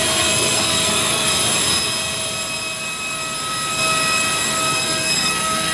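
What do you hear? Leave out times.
Jet airliner heard from inside the passenger cabin: the engines run with a steady whine.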